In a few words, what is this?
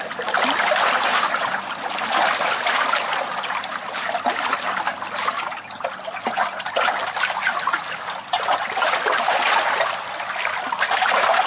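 water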